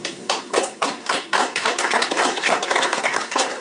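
Small audience applauding: many overlapping hand claps starting about half a second in and thinning out near the end.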